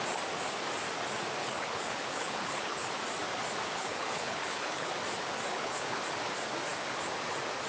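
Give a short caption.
Mountain stream cascading over mossy boulders: a steady, full rush of tumbling white water.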